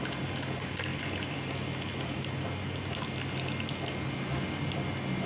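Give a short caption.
Hot milky tea pouring through a plastic mesh tea strainer into a ceramic cup, a faint trickle and splatter with a few small clicks, over a steady low hum.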